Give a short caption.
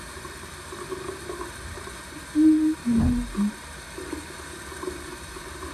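Tap water running steadily into a bathroom sink.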